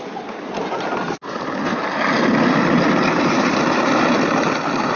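Plastic sled sliding over rough outdoor rink ice, a steady scraping hiss that grows louder about two seconds in.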